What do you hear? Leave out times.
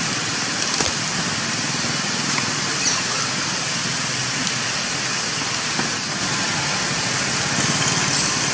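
Steady outdoor background hiss, strongest in the high range.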